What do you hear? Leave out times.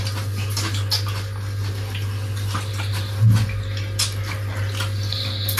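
Eating sounds: small wet clicks and smacks of chewing and handling food over a steady low hum.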